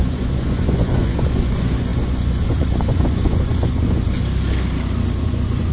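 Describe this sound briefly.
Motorcycle engine running steadily with the bike underway on a dirt road.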